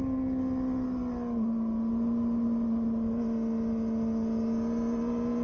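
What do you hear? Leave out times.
Sportbike's inline-four engine running hard on a race track.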